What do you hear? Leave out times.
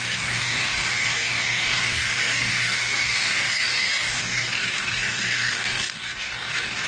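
Battery-powered TrackMaster toy train running on plastic track: a steady whir and rattle of its small motor and gears.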